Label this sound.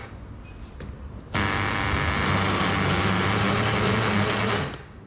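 blender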